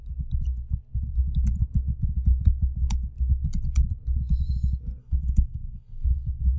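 Typing on a computer keyboard: a fast, continuous run of keystrokes heard mostly as dull low thuds, with a few sharper key clicks.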